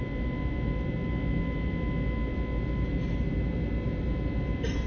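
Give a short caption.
Jet airliner cabin noise in flight.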